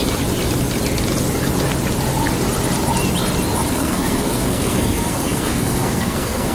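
Steady rush of fast-flowing floodwater, with a few faint bird chirps on top.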